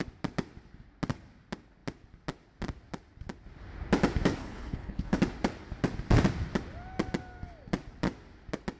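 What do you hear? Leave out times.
Fireworks display: a rapid run of sharp bangs and crackling from aerial shells and comets.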